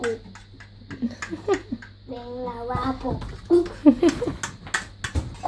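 A fork clicking irregularly against a ceramic plate as raw eggs are beaten, with young children's voices in between.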